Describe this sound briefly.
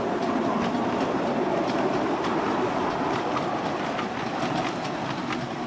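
Miniature ridable railway train rolling past on its track.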